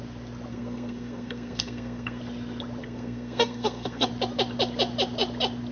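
Bottlenose dolphin chattering: a rapid run of clicky chirps, about five a second, each dropping in pitch, starting about three seconds in and lasting about two seconds. A low steady hum runs underneath.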